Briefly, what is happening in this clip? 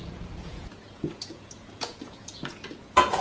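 Bacon frying in a stainless steel pot.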